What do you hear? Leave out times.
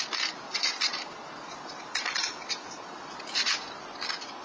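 A cat crunching dry kibble: faint, crisp crunches in irregular clusters, a few at a time with short pauses between.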